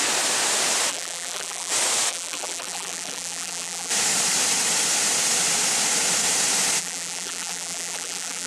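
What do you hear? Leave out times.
Steady rush of water from the Weißbach waterfall and the mountain torrent below it running over rock.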